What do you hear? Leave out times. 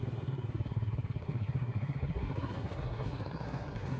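Monster mud truck's engine running and revving up and down repeatedly while the truck is stuck on top of a junked car. A high whine rises and falls with each burst of revs, several times over.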